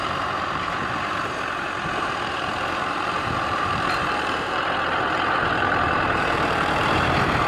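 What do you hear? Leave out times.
Kubota M6040SU tractor's four-cylinder diesel engine running steadily as it tows a loaded trailer, with scattered knocks and clatter.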